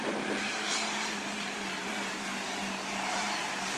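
Mud truck engine held at high revs, with a steady drone, as the truck spins its tyres through a deep mud pit and sprays mud.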